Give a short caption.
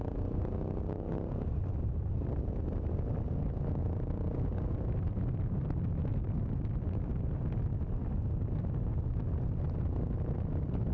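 Heavy wind buffeting on the microphone of a moving vehicle.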